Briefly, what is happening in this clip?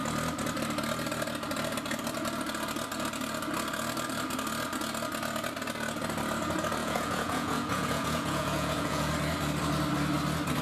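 Built Honda K-series turbocharged four-cylinder in a mid-engined Toyota MR2 idling steadily on its first start after the swap.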